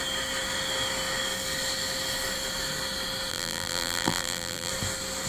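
Dental implant motor and contra-angle handpiece running steadily, turning a 3.5 × 8.5 mm OneGuide drill into the jawbone. Its even whine sits over a steady hiss and cuts off shortly before the end.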